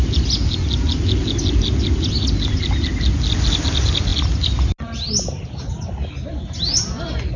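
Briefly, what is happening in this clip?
Outdoor ambience: insects keep up a steady high drone and a fast pulsing trill over a low rumble.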